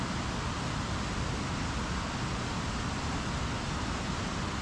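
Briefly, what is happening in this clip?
Water pouring over a low-head dam spillway and churning below it: a steady, loud rushing with no break.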